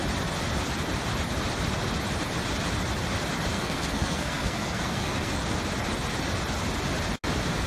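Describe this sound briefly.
Steady rushing of a large waterfall, heavy white water pouring over a rocky ledge.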